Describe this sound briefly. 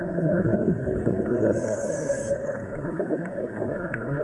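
Scuba diver breathing through a regulator underwater.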